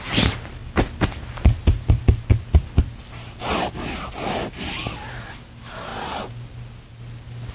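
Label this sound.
knocking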